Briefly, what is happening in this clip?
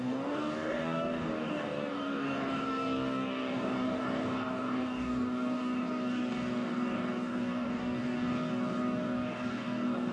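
Portable fire-pump engine running hard.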